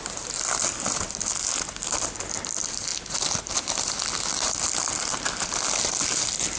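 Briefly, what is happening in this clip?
Plastic shrink-wrap on a DVD case being picked at, torn and peeled off by hand.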